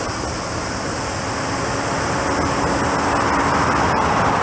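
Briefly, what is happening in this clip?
Jet engine noise from a McDonnell Douglas MD-11F trijet rolling along the runway.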